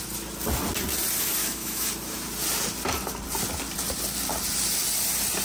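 Packaging rustling as fan parts are pulled from the box and unwrapped, with two knocks, about one second and three seconds in.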